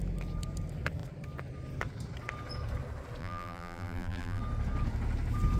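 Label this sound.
garbage truck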